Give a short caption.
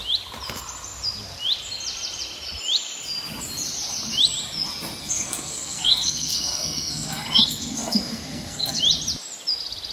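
Small birds chirping and twittering in quick, repeated short calls.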